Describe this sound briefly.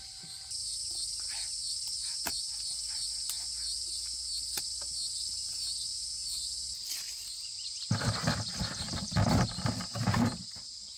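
Insects chirring steadily in high-pitched bands.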